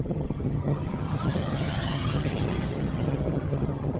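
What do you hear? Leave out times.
Seven Dwarfs Mine Train roller coaster car rolling along its steel track: a steady low rumble with an irregular clatter of wheels on the rails.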